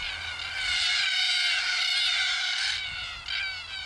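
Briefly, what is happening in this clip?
A flock of red-tailed black cockatoos calling.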